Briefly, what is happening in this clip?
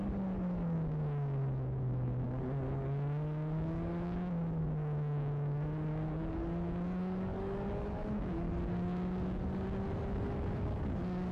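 Super FJ formula car's 1.5-litre Honda four-cylinder engine at racing speed, heard from inside the driver's helmet over heavy wind rush.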